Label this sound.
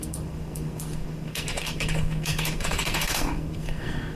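keyboard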